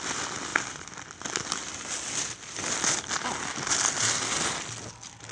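Clear plastic packaging crinkling and rustling as it is handled, with one sharp click about half a second in.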